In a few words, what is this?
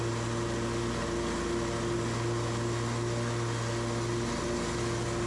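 lawn mower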